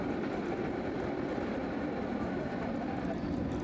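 Tram running along the track at speed: a steady rumble of wheels on rails, heard inside the rear of the car.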